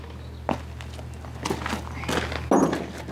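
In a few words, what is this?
power tool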